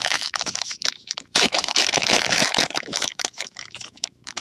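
Foil wrapper of a trading-card pack being torn open and crinkled in the hands, a run of quick crackles that is densest about two seconds in.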